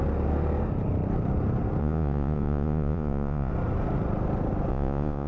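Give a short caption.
Motor vehicle engine running steadily while driving, its note shifting a few times.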